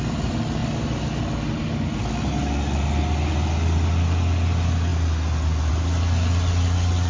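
Truck engine and winch noise during a recovery of a stuck two-wheel-drive Dodge pickup by a Toyota FJ Cruiser's winch. A deep, steady drone comes in about two and a half seconds in and holds as the pull gets under way.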